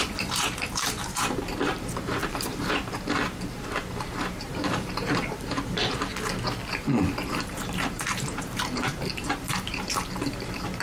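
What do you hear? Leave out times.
Close-up chewing and biting of crispy fried chicken.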